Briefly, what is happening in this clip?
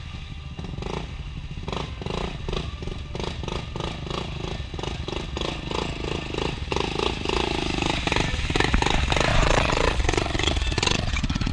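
Four-wheeler ATV engines running and revving under load as the quads churn through a deep mud hole, the engine note rising and falling with the throttle.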